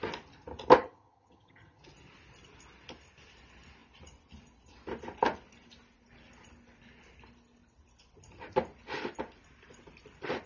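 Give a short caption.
Husky and malamute puppies chewing and gnawing raw, partly frozen chicken legs, bone and all: irregular wet crunches, licks and knocks against a plastic food bowl.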